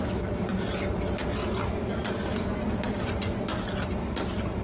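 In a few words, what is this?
spatula on griddle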